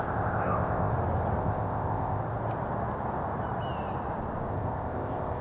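Steady outdoor background noise with no distinct source, and a single short, faint bird chirp about three and a half seconds in.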